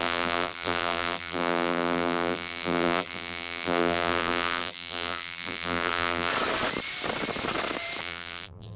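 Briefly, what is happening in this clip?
Irregular clicks and knocks of metal clamps being loosened and taken off a glued wooden knife handle.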